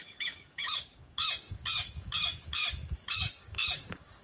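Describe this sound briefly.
Southern lapwings giving harsh, squawking alarm calls over and over: a few notes, a short pause.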